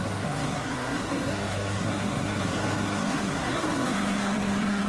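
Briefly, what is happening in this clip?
Craftsman gas walk-behind lawn mower engine running steadily.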